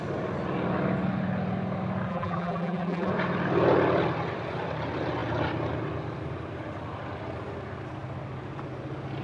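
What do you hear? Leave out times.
A PZL crop-duster's radial engine and propeller drone as the plane flies overhead, the pitch and loudness rising and falling as it manoeuvres. There are a few brief louder surges.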